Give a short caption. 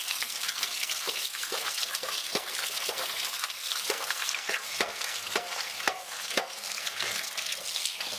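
Kitchen tap running into a steel colander in the sink while a hand rinses cut fish pieces.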